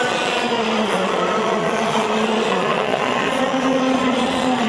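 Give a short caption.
Several 125cc two-stroke TAG racing kart engines running hard together, their overlapping high-pitched notes rising and falling as the karts come off and onto the throttle.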